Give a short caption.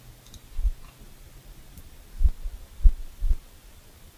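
Computer mouse clicks and a few short, low thumps over a steady background hum, as software settings are picked and a command is run.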